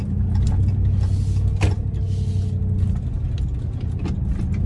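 Steady low engine and road rumble inside a moving car's cabin, with one sharp click about two seconds in.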